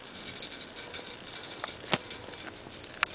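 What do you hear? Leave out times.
Small dog licking the cream filling off an Oreo cookie held in fingers: a fast, steady run of small wet licks and tongue clicks.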